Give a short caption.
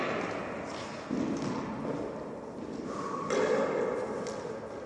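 Racquetball rally.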